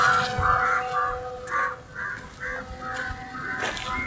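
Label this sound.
crow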